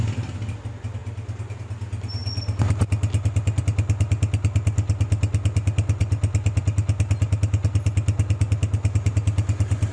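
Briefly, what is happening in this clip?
Honda CG125's single-cylinder four-stroke engine, rebuilt and just through its 500 km running-in, idling with a steady even beat.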